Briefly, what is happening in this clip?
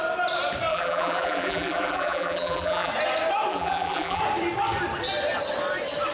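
A basketball being dribbled on a hardwood gym floor amid indistinct voices of players and spectators, all echoing in a large hall.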